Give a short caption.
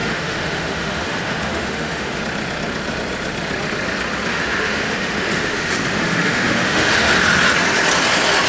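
Steady street traffic and car engine noise heard from inside a slowly moving car.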